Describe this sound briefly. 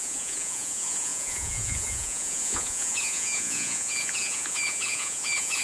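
Bushveld outdoor sound: a steady high-pitched drone of insects.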